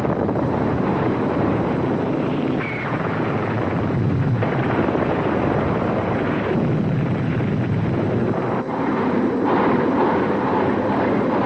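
Wartime battle soundtrack of warplane engines and shipboard anti-aircraft fire with explosions, a loud dense continuous noise that changes abruptly several times as the film cuts.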